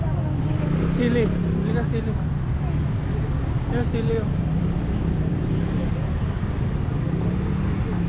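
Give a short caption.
Street-market ambience: a steady low rumble of road traffic and passing scooters, with indistinct voices of people nearby.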